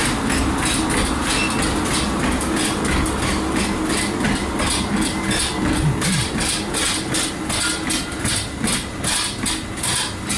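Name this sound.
treadmill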